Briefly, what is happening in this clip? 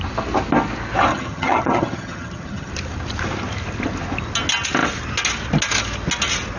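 A large metal platter knocking, scraping and clinking as a whole spice-coated goat carcass is lifted, turned and set down on it. The knocks come irregularly.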